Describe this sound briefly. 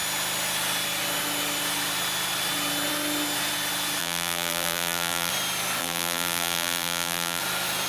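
Electric belt sander running on a rough-sawn timber board, sanding it back: a steady motor whine over the sanding, which swells and fades as the sander is worked along the board.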